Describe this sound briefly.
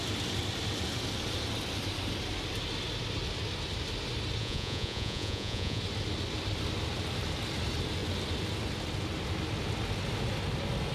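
Automatic car wash heard from inside the car: rotating brushes scrubbing and water spraying against the windows and body. It makes a steady, loud rumble and hiss with no break.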